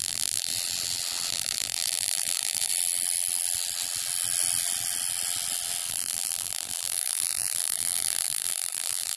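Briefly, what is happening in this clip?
Coil tattoo machine buzzing steadily as it drives the needles into skin.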